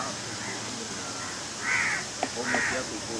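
A bird calls three times, faint, short harsh calls about a second apart in the second half, with a single sharp click between the first two.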